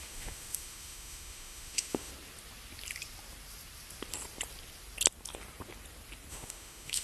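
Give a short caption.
Mouth sounds of eating a hard-candy lollipop.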